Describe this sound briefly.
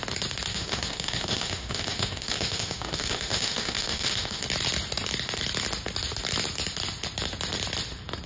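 Ground fountain firework spraying sparks.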